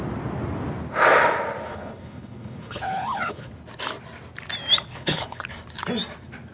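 A dog whining and whimpering in short, high-pitched cries that rise and fall, starting about two and a half seconds in. A loud breathy huff comes about a second in.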